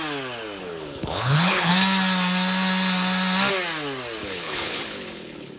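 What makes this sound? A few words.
chainsaw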